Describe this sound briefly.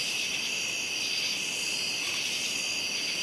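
Night insect chorus of crickets trilling steadily.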